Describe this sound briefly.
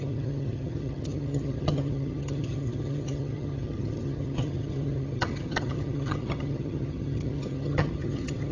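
Plastic and glass spice containers clicking and clattering as they are picked up and set down on a stone countertop.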